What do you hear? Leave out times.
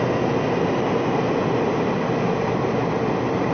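Taiwan Railways EMU800-series electric multiple unit pulling out of an underground station.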